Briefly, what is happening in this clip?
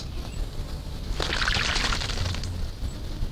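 Smooth-billed anis bathing in a shallow pool.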